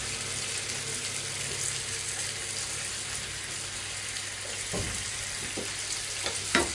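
Pork loin medallions sizzling steadily in a frying pan of oil and orange-juice sauce, with a couple of light knocks about four and a half and six and a half seconds in as a wooden spatula lifts them out.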